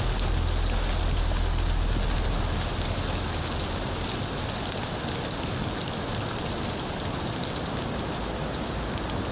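Rain mixed with snow falling steadily, with scattered sharp ticks of drops striking. A low rumble underneath dies away about three seconds in.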